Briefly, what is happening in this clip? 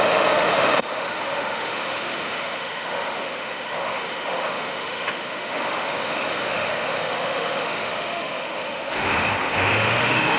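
Heavy trial trucks' engines labouring and revving as the trucks crawl up steep dirt slopes.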